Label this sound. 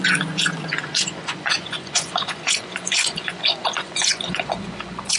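chewing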